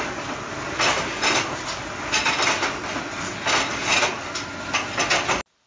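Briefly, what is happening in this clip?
Metalworking machinery in a hex-nut workshop running with a steady hum.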